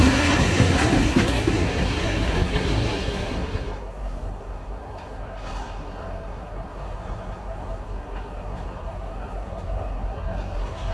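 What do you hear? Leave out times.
Container freight train's wagons rolling past at speed, with steady whining tones and sharp clicks over the rolling noise.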